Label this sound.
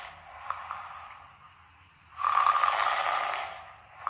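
snoring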